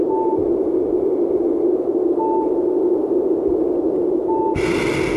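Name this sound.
electronic beep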